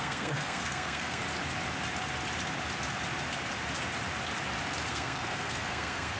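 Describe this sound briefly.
Heavy downpour of rain falling steadily, an even hiss that neither builds nor eases.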